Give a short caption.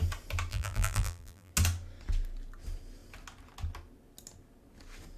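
Typing on a computer keyboard in bursts of quick keystrokes, each key with a dull knock underneath.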